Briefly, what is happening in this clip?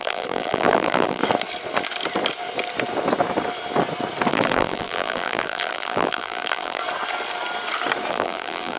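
Wet sandpaper rubbed by hand over an aluminium frying pan, a continuous scratchy scraping broken by frequent short knocks.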